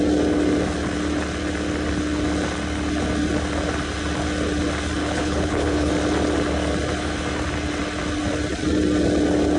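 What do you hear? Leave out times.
Outboard motor running steadily at speed, pushing a bass boat across open water: a steady engine drone over the rush of water and wind.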